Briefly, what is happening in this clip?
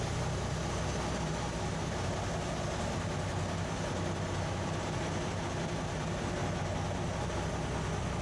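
1952 Crown school bus's Cummins 220 diesel engine idling steadily, heard from inside the bus.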